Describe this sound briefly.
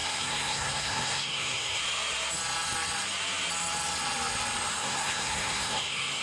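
Angle grinder with a diamond disc running non-stop and sawing into the back of a ceramic tile.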